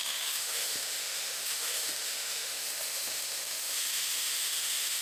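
Soy-marinated sliced pork sizzling as it fries in hot oil with green onion in a pan: a steady hiss that gets a little louder about three and a half seconds in.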